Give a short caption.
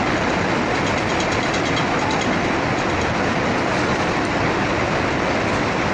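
Steady background noise, with faint light scratches of a pencil drawing on paper now and then.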